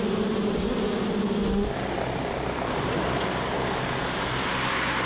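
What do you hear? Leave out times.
Honeybees buzzing steadily in a dense swarm.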